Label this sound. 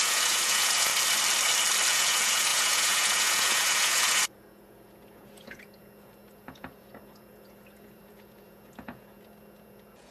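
water tap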